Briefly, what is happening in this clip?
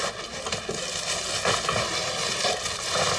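Freshly baked crusty loaves being handled and piled into a wicker basket: crackling and rustling of crust and wicker, with several sharp knocks as loaves land.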